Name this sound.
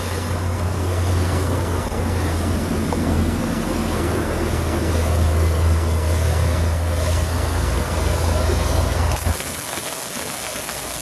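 firework fountain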